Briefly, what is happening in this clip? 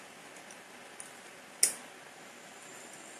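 Metal spray gun parts and hand tools clicking and knocking as they are handled and set down on cardboard.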